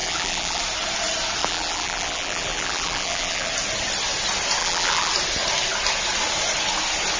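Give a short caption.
Spring water running steadily through a stone channel into a basin.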